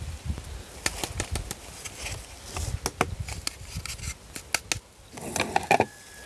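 Light, irregular clicks and taps as citric acid crystals are tipped off a plastic lid into a glass beaker. A brief rustle of handling comes near the end.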